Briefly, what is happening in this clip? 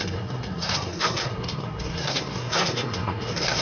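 Tractor engine running steadily under a tractor-drawn multi-row vegetable transplanter planting cabbage seedlings.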